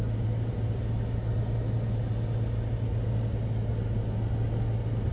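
Steady low drone and rumble of a car heard from inside its cabin, with an even noisy haze over it.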